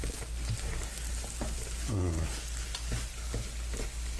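Brussels sprouts, bell peppers and onion sizzling in butter and oil in a wok as they are stirred with a spatula, with scattered light clicks of the spatula on the pan. A short hum of a voice comes about halfway through.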